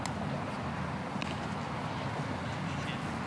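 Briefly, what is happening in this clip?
A few sharp clicks.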